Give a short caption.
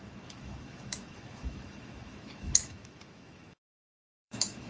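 Scattered clicks of a computer mouse, about half a dozen, over faint background noise picked up through a video-call microphone.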